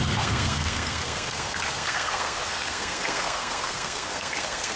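Steady, rain-like hiss with scattered faint crackles and ticks, under an intro title. A low rumble fades out within the first second.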